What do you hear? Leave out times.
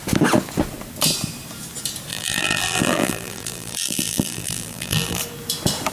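Knocks, clinks and a brief scrape as the metal base of a propane heater is set down and shifted on concrete blocks.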